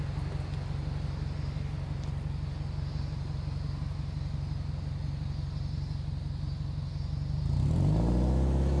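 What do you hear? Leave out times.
2003 Subaru Impreza WRX STi's turbocharged EJ20 flat-four, heard at its exhaust, idling steadily.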